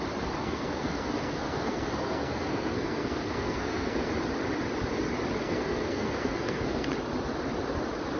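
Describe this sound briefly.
Steady rushing of white water from the Una river's cascades and waterfall at Štrbački buk.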